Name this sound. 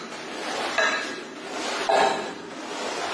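squeegee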